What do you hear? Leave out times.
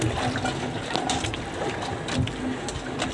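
Small fishing boat handling sounds: scattered knocks and clicks as a handline is worked over the gunwale, over a low steady hum.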